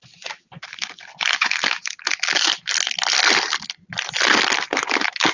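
Foil wrapper of a 2021 Panini Mosaic retail card pack crinkling and tearing as it is ripped open by hand, in a run of short rustling bursts, the loudest about four and a half seconds in.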